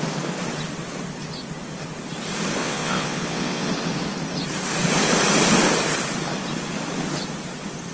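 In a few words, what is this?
waves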